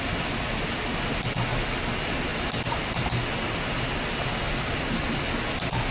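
Computer mouse clicking about seven times, mostly in quick pairs, over near silence.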